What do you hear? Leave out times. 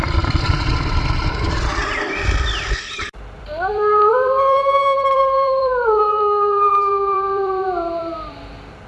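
A brown bear growling with a rough, low sound.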